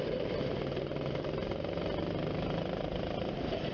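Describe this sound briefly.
Kart engine running under load, heard from an onboard camera, its revs rising and falling over and over as the kart laps.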